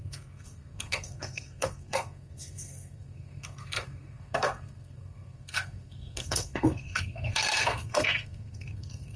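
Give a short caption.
Scattered metallic clicks and clinks of a wrench and bolts as the clutch cover of a Bajaj Boxer engine is unbolted and worked loose by hand.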